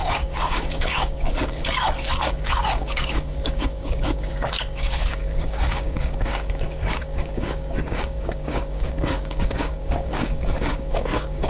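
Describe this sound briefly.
Close-miked crunching and chewing of powdery crushed ice eaten by the handful.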